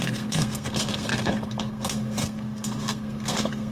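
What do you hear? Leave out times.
Protective plastic film being peeled by hand off an engraved acrylic disc, crackling and crinkling in irregular quick clicks and rustles. A faint steady low hum runs underneath.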